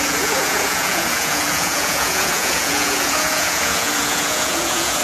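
Small waterfall spilling in thin streams down a rock face into a shallow pool: a steady, even rush of splashing water.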